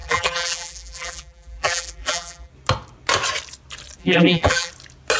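Metal spoon mashing soft cooked cauliflower in a stainless steel bowl: a run of short scraping strokes against the bowl, about two a second.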